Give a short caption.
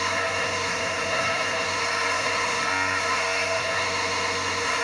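Electric hair clippers running continuously with a steady, unchanging buzz.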